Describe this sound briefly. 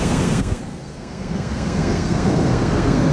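Whitewater rushing steadily out of a concrete weir spillway, loud and close, as an even roar of water.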